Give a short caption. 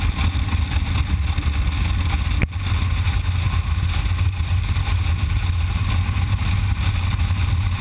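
Cruiser motorcycle running at a steady road speed, a continuous low rumble mixed with wind rush on the bike-mounted camera.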